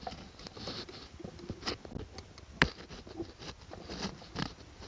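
Irregular small metal clicks, taps and scrapes as a locking pin on an outboard motor is worked and bent over by hand, with one sharper click about three seconds in.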